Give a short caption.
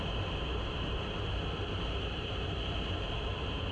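2023 KTM 500 EXC-F single-cylinder four-stroke engine pulling away through the gears.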